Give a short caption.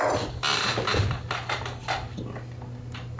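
Thick saddle-seat leather being pulled, flexed and rubbed against the saddle by hand.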